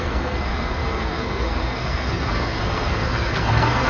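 Water rushing through a 4-inch check valve and its piping as a VFD-driven pump ramps the flow up toward about 560 gallons per minute. It is a steady rushing noise that grows a little louder near the end.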